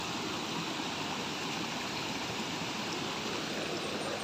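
Muddy rainwater runoff flowing steadily along a flooded dirt footpath and over stones, a continuous sound of shallow moving water.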